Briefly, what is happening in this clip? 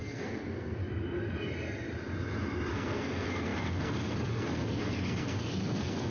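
Double-stack intermodal freight train passing close by: steady rumble and rattle of steel wheels on rail as the loaded well cars roll past. Thin, high wheel squeals come and go.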